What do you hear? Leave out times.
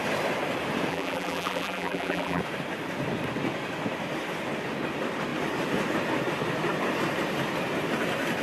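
Norfolk Southern freight train of empty woodchip hopper cars rolling past at steady speed: a continuous rolling noise of steel wheels on rail.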